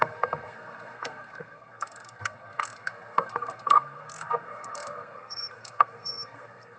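Irregular metallic clicks of a socket wrench and extension running down the thermostat housing bolts, with two short high-pitched squeaks a little past halfway.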